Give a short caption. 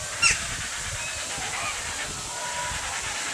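Steady outdoor background hiss with faint distant voices and scattered faint calls.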